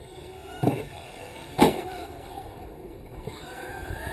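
Two sharp knocks about a second apart, the second louder, then a Traxxas RC truck's motor whining higher as it speeds up near the end.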